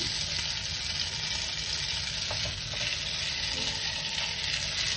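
Linguine sizzling in a hot frying pan as garlic-butter and wine sauce is poured in and tossed with metal tongs. There is a steady sizzle with a couple of faint clicks about halfway through.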